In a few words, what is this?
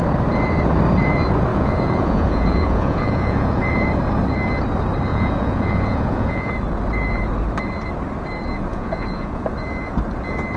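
reversing alarm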